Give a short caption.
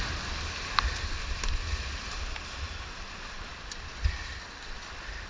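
Whitewater rapids rushing and splashing around a kayak, heard as a steady wash with a low rumble of water and wind on the microphone. A few sharp ticks are scattered through it.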